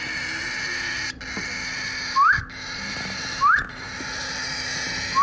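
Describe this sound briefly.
Cockatiel chicks begging, a steady hissing chorus.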